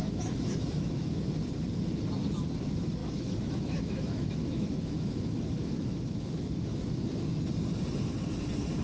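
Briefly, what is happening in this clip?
Steady cabin noise of a Boeing 737 on approach, heard inside the cabin at a window seat over the wing: its CFM56 turbofan engines and the airflow over the airframe with the flaps extended. The noise is low and even throughout, with no rises or breaks.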